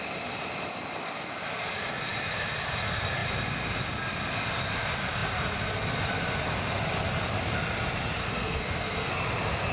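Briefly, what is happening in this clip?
F-35 fighter's single jet engine running at taxi power: a steady high whine over a deep rumble.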